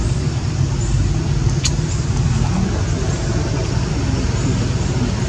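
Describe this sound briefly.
Outdoor background of a steady low traffic rumble with faint, indistinct voices.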